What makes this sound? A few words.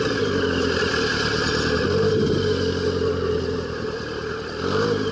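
motorcycle engine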